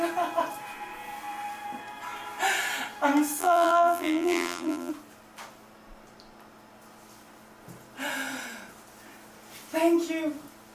porto, r. de passos manuel - futureplaces festival opening
radio zero / radio futura opening broadcast of the futureplaces festival porto. marianne performing.